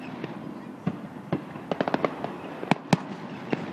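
Aerial fireworks shells bursting: a string of sharp bangs at irregular intervals, with a quick run of them about two seconds in and the loudest bangs around three seconds in.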